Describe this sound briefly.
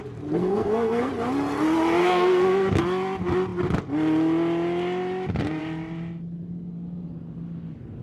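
Cross-country rally car engine revving hard, its pitch climbing and dropping again and again through gear changes, broken by a few sharp cracks.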